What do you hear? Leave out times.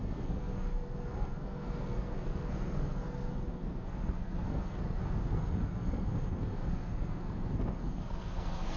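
Nissan 370Z's V6 engine with road and wind noise at highway speed, heard from inside the cabin.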